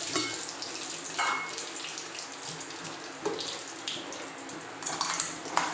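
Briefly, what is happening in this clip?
Mustard seeds, dried red chillies and curry leaves sizzling in hot coconut oil in an aluminium kadai, the sizzle slowly dying down. A steel ladle stirs and scrapes against the pan now and then.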